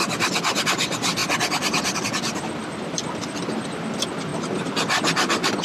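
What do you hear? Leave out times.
Hand pruning saw cutting through a live lychee branch: bouts of quick back-and-forth rasping strokes with short pauses between them.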